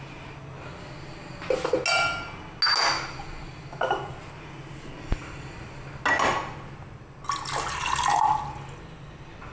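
A saucepan of water being handled on a gas hob: a series of metallic clinks and knocks, some ringing, with some sloshing of water. The sharpest clink comes about two and a half seconds in, and a longer scraping, clattering stretch comes near the end.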